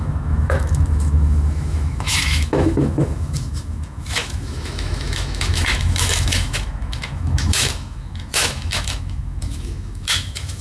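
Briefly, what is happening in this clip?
Hard plastic being handled: a string of irregular sharp clicks, taps and rustles as new Landi Renzo LPG injectors are taken out of their clear plastic cases and pressed into the injector rail.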